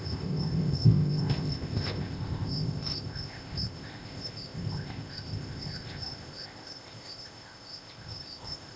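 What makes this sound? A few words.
cricket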